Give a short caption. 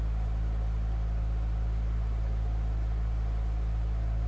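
A loud, steady low drone made of several held low tones, with a faint hiss above it, unchanging throughout.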